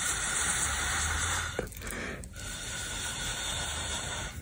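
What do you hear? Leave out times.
A person blowing hard through a drinking straw onto wet poured paint, a faint breathy hiss in three long blows with short pauses between, pushing the thin cell activator out over the colours.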